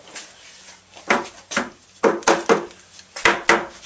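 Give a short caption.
Hammer knocks on a wooden whiskey barrel.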